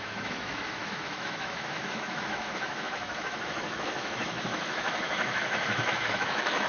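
Model steam locomotive pulling passenger cars on a layout: its running gear and wheels running on the track with a steady hiss-like chuff, growing gradually louder as the train comes closer. It sounds like it is labouring.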